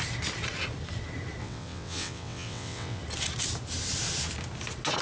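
Card stock and paper being handled and pressed into place: several short rustling, scraping strokes with a few light clicks.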